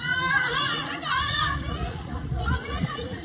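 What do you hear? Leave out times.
High-pitched children's voices calling and chattering in the background, in two stretches, over low, steady outdoor noise.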